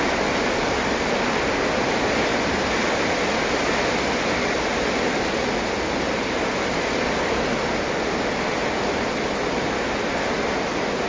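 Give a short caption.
Heavy tropical rain pouring down, a dense, steady hiss of rainfall on the road and roofs.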